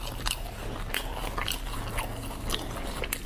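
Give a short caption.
Biting and chewing a crusty bread roll filled with chocolate, close to the microphone, with irregular crisp clicks from the crust.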